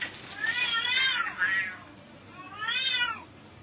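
Cats fighting, with a cat yowling in three rising-and-falling cries: two close together about a second in, and one more near the end.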